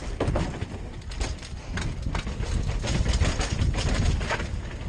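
Mountain bike descending fast over cobblestones, its frame and chain rattling, with irregular clacks and knocks from the bumps. Heavy wind buffeting on the bike-mounted camera's microphone.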